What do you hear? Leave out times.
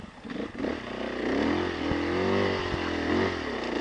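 Dirt bike engine being ridden off-road, revving up and down.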